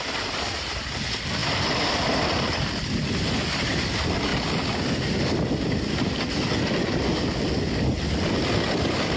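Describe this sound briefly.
Wind rushing over a handheld phone's microphone during a downhill ski run, with the skis hissing and scraping over packed snow.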